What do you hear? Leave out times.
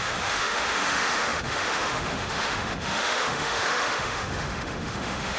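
Intermodal freight train hauled by class 189 electric locomotives passing at speed.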